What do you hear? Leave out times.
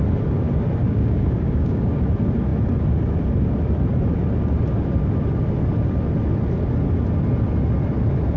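Cabin noise inside a Bombardier CRJ-900 regional jet on final approach: a steady low rumble of airflow and its rear-mounted turbofan engines, with a faint steady whine.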